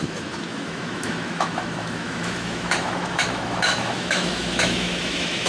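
Food sizzling on a public barbecue hotplate, a steady hiss, with a string of sharp clicks and taps from about one and a half seconds in, loudest around the middle.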